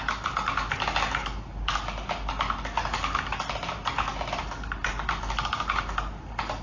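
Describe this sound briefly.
Continuous typing on a Dygma Raise 2 split mechanical keyboard fitted with pre-lubed 50-gram switches.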